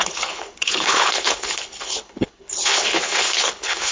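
Pages of coffee-dyed paper in a handmade journal rustling and crinkling as they are turned by hand, in two main bursts about a second apart.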